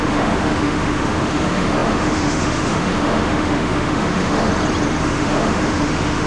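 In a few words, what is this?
bird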